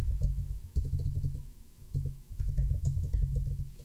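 Typing on a computer keyboard: a quick, uneven run of dull keystrokes.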